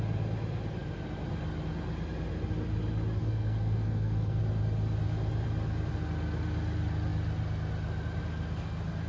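Honda GL1800 Gold Wing's flat-six engine idling steadily in neutral.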